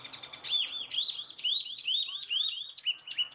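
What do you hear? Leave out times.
Caged wambi (mini wambi) singing loudly: a fast run of short high chirps.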